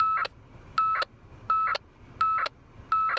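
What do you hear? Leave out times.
Short data bursts received by an FM radio on 146.000 MHz, coming through its speaker as brief beeps of a single tone.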